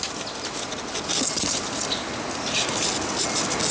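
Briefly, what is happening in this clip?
Camellia leaves and twigs rustling and brushing close to the microphone, with scattered sharp crackles and knocks.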